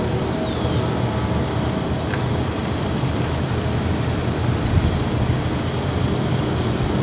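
Steady low outdoor rumble with a faint continuous hum, and short, faint high-pitched bird chirps scattered through it.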